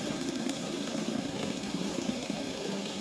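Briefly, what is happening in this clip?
Engine of a Great Planes Giant Stik radio-controlled model airplane running steadily.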